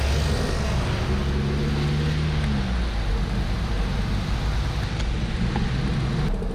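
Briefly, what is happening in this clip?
Road traffic passing close by, heard over a heavy low wind rumble on the microphone of a moving bicycle.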